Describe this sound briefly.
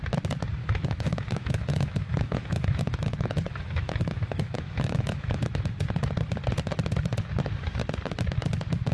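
Aerial fireworks display in a dense barrage.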